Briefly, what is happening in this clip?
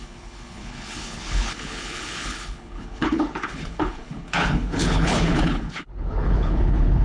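Tatra T6A2 tram sounds cut together.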